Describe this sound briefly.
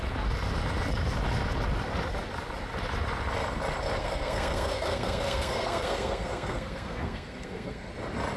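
City street traffic: a steady low rumble of passing vehicles.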